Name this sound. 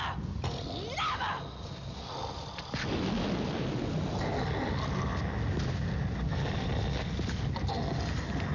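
horse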